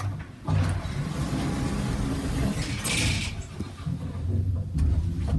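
OTIS 2000H hydraulic elevator: the car doors slide shut after the floor button is pressed, with a short swish about two and a half seconds in, then the car lurches into its upward run with a heavy low thump near the end. The thump is the elevator's hard start going up, a sign that it needs maintenance.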